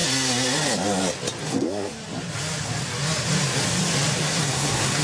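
Dirt bike engines revving hard under load as riders climb a steep hill, the pitch rising and falling as the throttle works, with a sharp rise and drop about one and a half seconds in before settling into steadier running.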